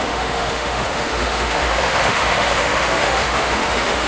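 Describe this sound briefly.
Several post-war American Flyer S-gauge toy trains running at once.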